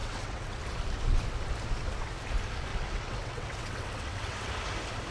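Rain falling outdoors, an even patter of drops, under an uneven low rumble that swells briefly about one to two seconds in.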